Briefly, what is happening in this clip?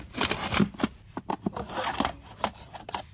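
Plastic cassette tape cases being handled: a quick, irregular run of clacks and knocks as they are picked up and knocked against each other, with short scrapes as they slide.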